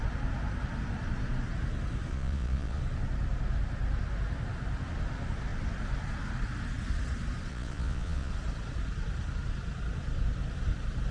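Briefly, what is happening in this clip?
Steady low rumble of city road traffic, cars running past on a busy street.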